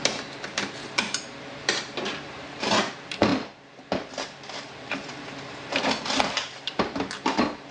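Steel transmission parts clinking and clanking as they are handled: the 4F50N's forward clutch drum turned over and its washer and thrust bearing worked loose, in irregular knocks and rattles. A steady low hum runs underneath.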